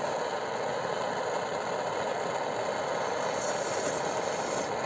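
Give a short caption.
Optimus Polaris camping stove burning at full flame, a steady even rush, heating a pot to melt snow for coffee water.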